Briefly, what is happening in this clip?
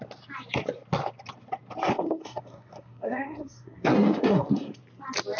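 Foil trading-card pack wrappers and packs being handled and torn open, giving irregular crinkling and crackling rustles with short pauses between them.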